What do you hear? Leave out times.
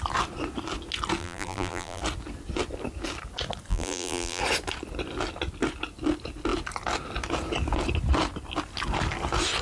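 Close-miked mukbang eating of boiled beef foot and rice by hand: wet chewing, biting and mouth smacks in irregular bursts.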